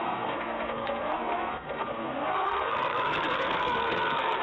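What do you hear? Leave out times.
Drive motor and gearbox of a 1/6-scale remote-control Opel Blitz model truck whining as it drives over snow, heard up close through a small onboard camera. The whine wavers up and down in pitch.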